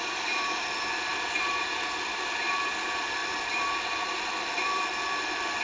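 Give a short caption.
Small electric motor running steadily with a constant high whine.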